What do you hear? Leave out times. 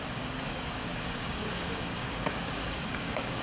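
Drill boots stamping on a wet paved parade ground: three sharp stamps.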